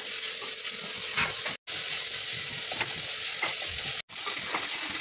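Chopped shallots and onions frying in hot oil in a clay pot, sizzling steadily. The sound cuts out abruptly twice.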